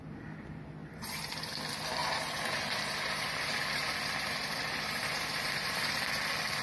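Bread-coated potato and cheese cutlet on a stick deep-frying in hot oil in an iron kadhai on a medium-low flame: a steady sizzle that starts abruptly about half a second in and cuts off near the end.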